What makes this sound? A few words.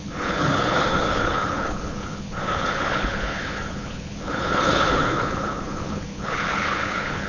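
breathing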